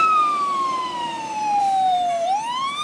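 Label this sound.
fire truck siren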